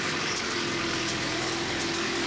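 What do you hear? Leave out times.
Mahindra Yuvo 575 four-cylinder diesel tractor running steadily while powering an Aambal straw baler through its PTO. The engine and baler make a continuous mechanical drone with a regular repeating beat.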